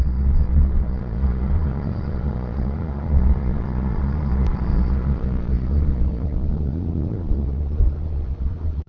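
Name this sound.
golf shot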